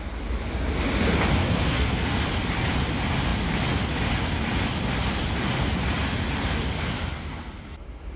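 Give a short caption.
E7/W7-series Shinkansen trains running through a station at speed: a loud, steady rush of air and wheels on rail, swelling and fading with each pass. The sound breaks off and jumps abruptly a few times, and in one stretch a steady high whine rides over the rush.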